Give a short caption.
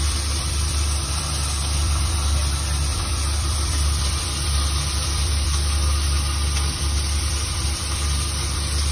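A steady, even hiss over a low hum, unchanging throughout.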